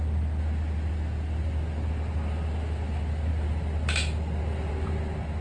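Two short, light clicks, one at the start and one about three and a half seconds in, over a steady low hum: a snap ring being worked into its groove in a 47 mm Showa motorcycle fork tube by hand.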